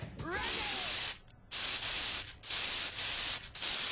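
A brief voice at the start, then the hiss of an aerosol spray-paint can in four bursts with short breaks between them.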